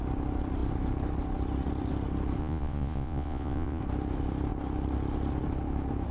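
Motorcycle engine running at a steady highway cruise, a constant hum under a heavy rush of low wind noise.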